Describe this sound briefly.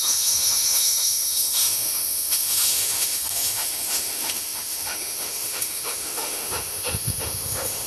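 Insects buzzing steadily at a high pitch.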